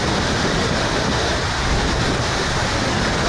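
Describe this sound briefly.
Heavy ocean surf breaking over coastal rocks: a continuous, steady rush of churning whitewater.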